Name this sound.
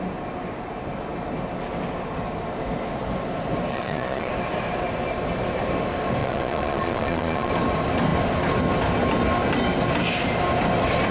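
diesel locomotive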